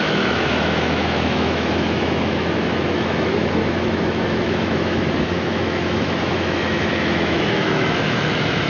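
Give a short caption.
Motorbike engine running steadily while riding through city traffic, under a steady wash of road noise, its note shifting slightly now and then.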